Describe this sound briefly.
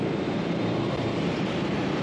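Motorbike engine running steadily under way, with the noise of the surrounding scooter traffic: a continuous low drone with road noise above it.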